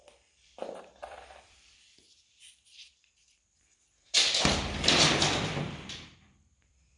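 A loud rustling, rubbing noise lasting about two seconds, past the middle, after a few faint knocks and scuffs.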